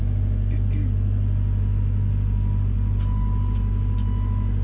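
Tractor engine running steadily while carrying a round hay bale, heard from inside the cab. A thin steady whine joins about three seconds in.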